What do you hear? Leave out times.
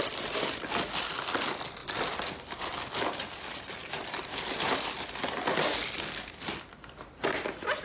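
Plastic packaging crinkling and rustling in irregular bursts, with some tearing, as bagged accessories are unwrapped by hand.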